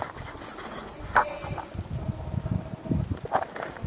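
Muffled hoofbeats of a pony moving on the sand surface of an indoor riding arena, a run of dull thuds, with a sharp click about one and a half seconds in.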